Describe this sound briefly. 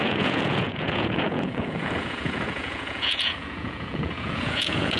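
BMW F650GS motorcycle ridden slowly over cobbled streets.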